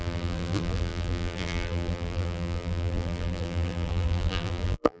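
Steady low rumble of background noise, with a few light clicks and rustles as small boxed and bagged parts are handled on a counter. It cuts off abruptly about five seconds in, leaving near quiet.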